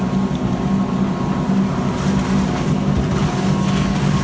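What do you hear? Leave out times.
Detachable chairlift terminal machinery running.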